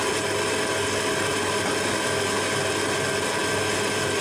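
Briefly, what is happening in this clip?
Electric stand mixer running steadily, its motor whining as the beater creams cake batter of margarine, sugar and egg.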